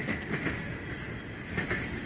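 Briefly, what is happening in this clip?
Intermodal freight train cars rolling past.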